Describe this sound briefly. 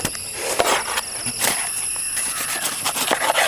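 Knife cutting up jackfruit: irregular chops and knocks of the blade on the rind and board, and short scraping strokes through the sticky flesh and core.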